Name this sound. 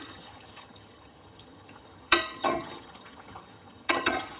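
whisk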